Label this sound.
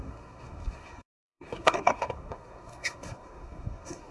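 knocks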